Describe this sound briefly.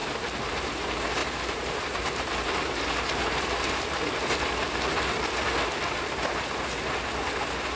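Steady, even hiss of falling water, like rain on a surface.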